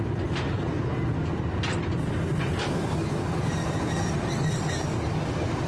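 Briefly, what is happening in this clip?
Train running along the track, heard from aboard.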